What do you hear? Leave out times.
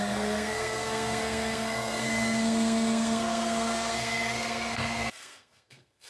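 Electric random orbital sander running on a hardwood cutting-board glue-up.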